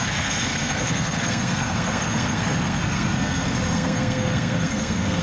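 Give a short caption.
Airbus A400M Atlas's four Europrop TP400 turboprops and eight-bladed propellers running loud and steady as the aircraft rolls out after landing, with a thin high whine over the propeller noise.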